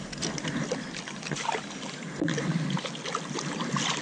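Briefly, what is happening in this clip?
Stream water trickling and splashing around a hooked brook trout as it is reeled in on a spinning reel, with scattered short clicks and knocks.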